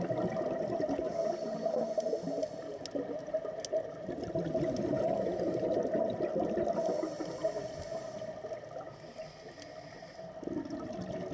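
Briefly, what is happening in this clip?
Scuba diver breathing out through a regulator underwater.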